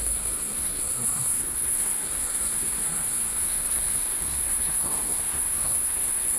Ln., Zhonghe St., Shulin Dist. - Walking along the stream
Walking along the stream, Insects sounds, Bird calls, Dogs barking
Binaural recordings
Sony PCM D50 + Soundman OKM II